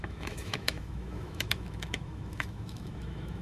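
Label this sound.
plastic sheet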